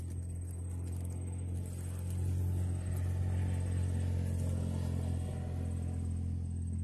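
A motor engine's low, steady drone that swells about two seconds in and eases off again near the end.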